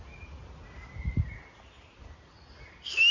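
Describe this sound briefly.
Songbirds chirping and singing in woodland over a low outdoor rumble.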